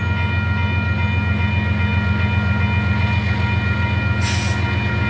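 Battery-powered toy train set humming steadily with a fast, even rattle and a few steady higher tones, with a short hiss about four and a half seconds in.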